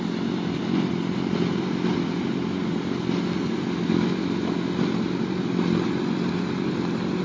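A grid of sport motorcycles running together at idle, with a few short revs.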